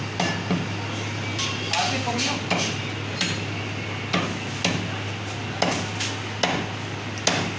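Butcher's cleaver chopping mutton on a round wooden chopping block: about a dozen sharp chops, irregularly spaced at roughly one a second, over a steady low hum.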